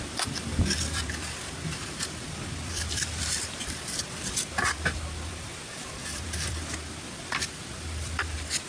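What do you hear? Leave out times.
Hand float and trowel scraping and rubbing over the top of a freshly poured concrete retaining wall during final finishing, the concrete still a little wet.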